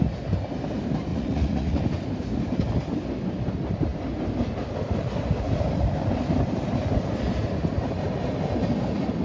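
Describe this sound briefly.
Freight train tank cars rolling past: a steady rumble of steel wheels on rail, with irregular sharp clicks and knocks as the wheels pass over the rail joints.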